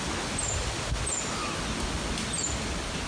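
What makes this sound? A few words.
bird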